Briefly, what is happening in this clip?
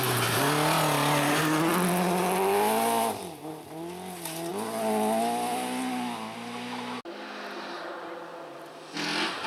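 Rally cars on a gravel stage, one after another: engines revving hard and dropping back with each gear change and lift-off, with tyres scrabbling on loose gravel. Two abrupt cuts switch between cars.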